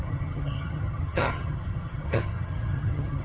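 Handling noise: a low rumble from a hand-held phone and a cardboard game box being moved close to the microphone, with two short scuffs about one and a half and two and a half seconds in.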